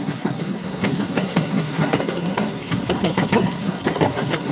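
Amusement ride machinery running: a rapid, uneven run of clacks and knocks over a steady rumble.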